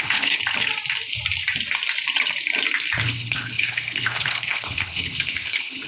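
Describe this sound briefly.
Batter-coated chicken pieces frying in hot oil in a pan: a steady sizzle thick with fine crackling.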